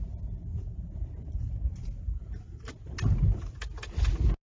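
A car in motion heard from inside the cabin: a steady low rumble, with a few sharp clicks and knocks about one and a half to four seconds in. The sound cuts off suddenly near the end.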